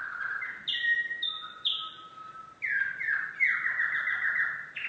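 Domestic canary singing: a steady rolling trill, then a few short high notes, a quick run of falling notes and fast trills, changing phrase every second or so.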